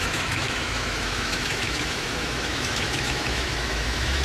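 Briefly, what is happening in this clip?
Model container train running on the layout's track: a steady whirr of rolling wheels and motor with fast light clicking throughout.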